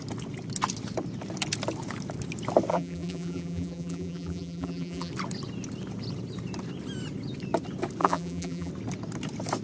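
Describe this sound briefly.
Scattered light taps and flaps of a freshly netted catch of fish flopping in the bottom of a boat, over a steady low hum.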